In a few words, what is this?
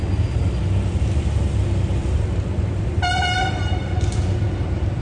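horn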